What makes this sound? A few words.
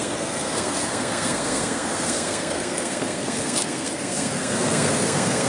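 river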